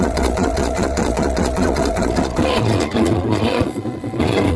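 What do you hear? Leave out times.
Computerised home embroidery machine, a Brother PE-800, stitching lettering with rapid, regular needle strokes.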